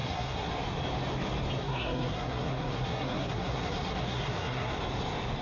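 Steady city background noise: a constant low rumble of distant traffic with a low, steady hum running through it.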